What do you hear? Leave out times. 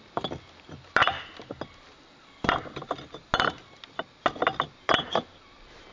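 Red clay bricks clinking and knocking against one another as they are picked off a pile and set into a woven bamboo basket.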